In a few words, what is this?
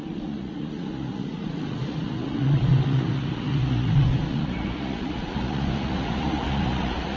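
motor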